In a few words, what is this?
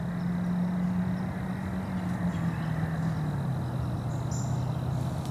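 engine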